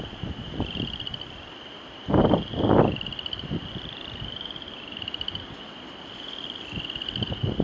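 A steady night chorus of high, pulsed trilling calls, one trill after another. Gusts of wind buffet the microphone twice, about two and two and a half seconds in, and again near the end.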